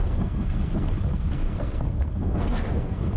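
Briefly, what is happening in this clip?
Wind buffeting the camera's microphone as a mountain bike rolls fast down a dry dirt trail, with tyre rumble over loose gravel and frequent short knocks and rattles from the bike over bumps.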